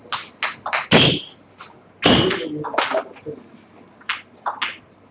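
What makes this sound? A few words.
table tennis ball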